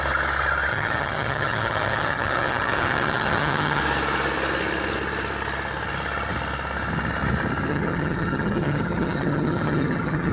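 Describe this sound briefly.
Ursus C-360 tractor's four-cylinder diesel engine running under load while pulling a cultivator through the soil, getting louder as the tractor comes closer.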